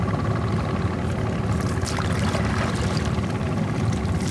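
A wooden paddle working in shallow lake water, with small splashes and drips off the blade, over a steady low rumble.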